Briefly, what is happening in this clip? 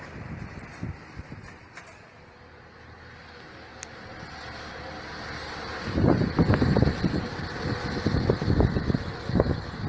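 Large tour bus moving along.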